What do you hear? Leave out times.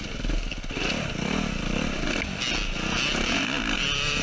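Suzuki RM-Z450 four-stroke single-cylinder dirt bike engine ridden hard, revving up and easing off again and again as it climbs through the gears, heard from the rider's helmet camera.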